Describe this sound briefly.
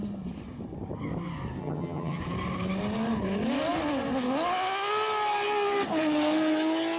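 Porsche 997 GT3 rally cars' flat-six engines at full throttle, the note climbing in pitch and dropping back at each upshift.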